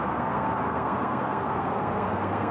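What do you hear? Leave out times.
Steady road noise of cars on an asphalt road, mainly tyre hiss, easing off slightly. A few faint, short, high chirps sound over it.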